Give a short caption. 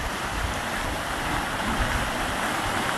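Shallow mountain stream rushing over rocks, a steady rush of water, with faint crunching footsteps on gravel.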